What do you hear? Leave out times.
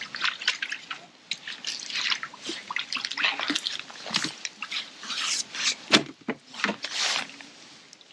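Water splashing and dripping in short, irregular bursts, mixed with sharp clicks.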